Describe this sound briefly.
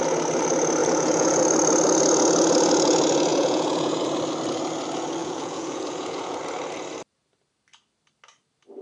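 Class 31 diesel engine sound from an ESU Hifi DCC sound decoder, played through the model locomotive's onboard speaker as it runs. It grows louder to a peak.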